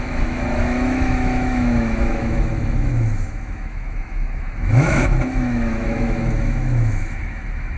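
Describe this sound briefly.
Dodge Charger Daytona's 5.7-litre HEMI V8 idling with a deep rumble and being revved.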